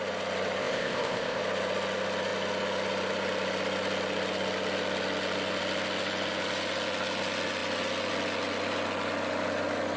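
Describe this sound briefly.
Minneapolis-Moline tractor engine running steadily at an even, unchanging speed.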